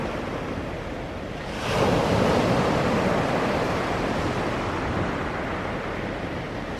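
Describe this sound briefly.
Small sea waves breaking onto a pebble beach and washing up the shore.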